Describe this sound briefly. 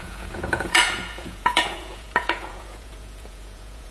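Metal spoon clinking and scraping against a cooking pot and a china bowl while softened cooked apple pieces are spooned across, about a dozen separate knocks with short pauses between.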